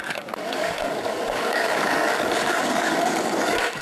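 Skateboard wheels rolling over rough asphalt, a steady gritty rumble, with a few sharp clacks of the board and a loud clack near the end as the board hits the wooden box or the pavement.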